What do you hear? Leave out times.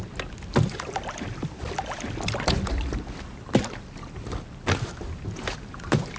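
A child bouncing on a waterbed.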